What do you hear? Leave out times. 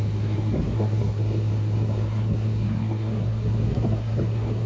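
VW Golf Cabrio's supercharged G60 four-cylinder engine running under way, heard from inside the car's cabin over road noise.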